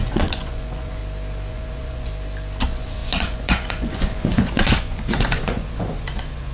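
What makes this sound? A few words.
camera handling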